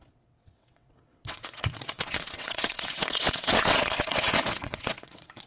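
Foil trading-card pack wrapper crinkling as it is torn open by hand, a dense crackle of small clicks starting about one and a half seconds in and lasting about four seconds.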